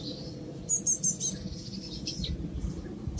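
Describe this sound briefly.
Birds chirping and singing in short repeated phrases, over an irregular low rumble with occasional knocks.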